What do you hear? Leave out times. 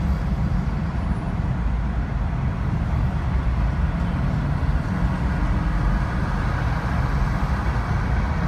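Steady low rumble of a car driving in slow city traffic.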